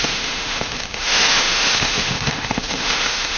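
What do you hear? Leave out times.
Soapy sponge being squeezed by hand in a tub of suds.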